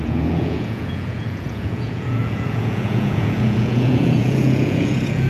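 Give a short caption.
Road traffic.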